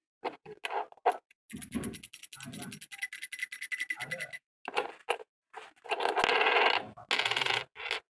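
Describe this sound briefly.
Small brass cylinders, caps and rings clinking, knocking and sliding on a wooden floor as they are handled.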